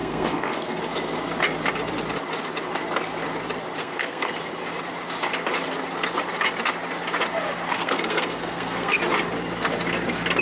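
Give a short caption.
A 15-inch gauge miniature railway train running, heard from an open passenger coach: wheels clicking and rattling over the rails, with a steady engine hum from the locomotive ahead that changes pitch a few times.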